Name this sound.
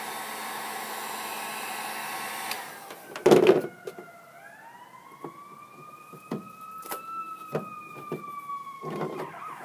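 heat gun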